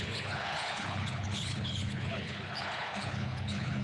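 Basketball dribbled on a hardwood court, a run of sharp bounces, with short sneaker squeaks, over steady arena crowd noise.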